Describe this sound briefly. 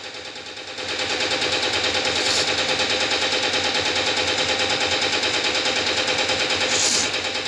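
A machine running with a steady, fast rattle.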